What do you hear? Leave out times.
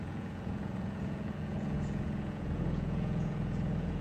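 Motor of a small wooden canal boat running steadily as it moves along the canal: an even low hum.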